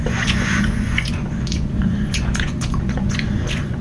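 Wet lip smacks and tongue clicks from a person tasting a mouthful of oil-based edible lubricant, a scatter of small clicks, over a faint steady hum.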